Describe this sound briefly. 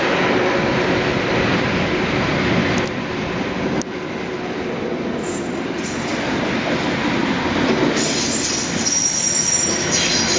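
Class 232 'Ludmilla' diesel locomotive running, its 16-cylinder Kolomna diesel engine and wheels on the rails heard together.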